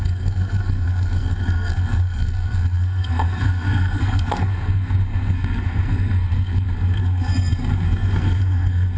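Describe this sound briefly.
Steady low rumble inside a road tunnel, heard from a bicycle riding the tunnel's walkway: echoing traffic noise mixed with the bike's own rolling noise on the bike-mounted camera.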